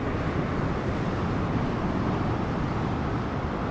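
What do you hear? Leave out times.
Sea surf washing steadily over a rocky shore, mixed with wind on the microphone.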